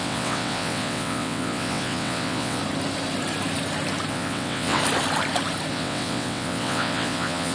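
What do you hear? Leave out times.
Steady low hum of a moored river cruise ship's diesel engines running, under small waves lapping on a stony riverbank.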